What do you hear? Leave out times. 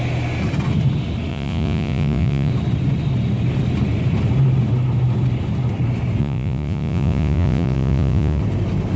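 Cessna 172's engine and propeller running steadily, heard inside the cabin through a landing.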